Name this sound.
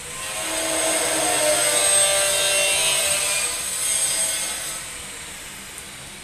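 power tool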